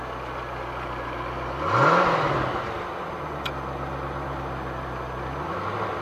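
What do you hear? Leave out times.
Chevrolet Corvette C4's LT1 5.7-litre V8 idling steadily, heard from the exhaust.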